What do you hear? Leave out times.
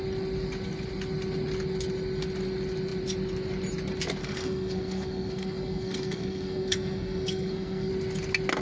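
Jet airliner cabin noise while taxiing after landing: a steady engine hum with a constant mid-pitched tone, and scattered small clicks and rattles.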